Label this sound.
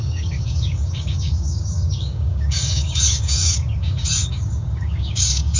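house wren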